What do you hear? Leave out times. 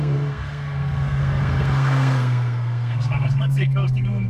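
Opel Corsa OPC's 1.6 turbo four-cylinder engine heard from inside the cabin while driving, its note falling and rising with the throttle.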